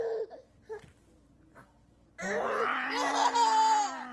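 A baby laughing while being tickled: a short laugh at the start, then about two seconds of louder laughing from about halfway in, with a lower adult voice drawn out under the baby's.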